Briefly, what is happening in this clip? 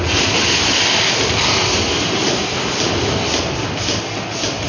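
Gold foil letter balloon crinkling as it is handled and blown up by mouth through a straw, with the rush of breath into it.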